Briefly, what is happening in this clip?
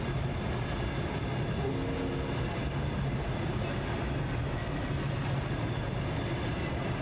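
Freight train of flat wagons rolling past close by.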